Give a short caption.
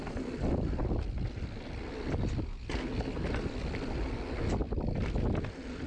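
Wind noise rushing over an action camera's microphone as a Marin Mount Vision 8 mountain bike rolls fast down a dirt singletrack, mixed with tyre noise on the dirt. It swells and dips unevenly with the riding.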